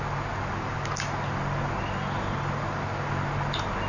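Eating by hand: two quick sharp clicks about a second in and another near the end, over a steady low hum, hiss and a faint high whine.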